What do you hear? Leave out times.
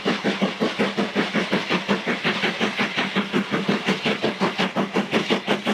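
LMS Jubilee class three-cylinder 4-6-0 steam locomotive No. 45596 'Bahamas' working a passenger train, its exhaust beating in a fast, even rhythm.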